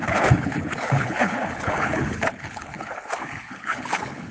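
Choppy waves splashing and slapping irregularly against the outrigger float and hull of a small outrigger fishing boat.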